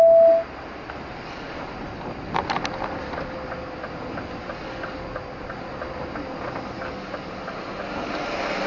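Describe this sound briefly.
Road noise inside a moving vehicle, a steady rumble and hiss.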